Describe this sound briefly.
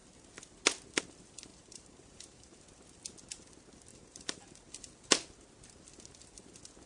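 Wood fire in a fireplace crackling: irregular sharp pops and snaps over a soft low hiss.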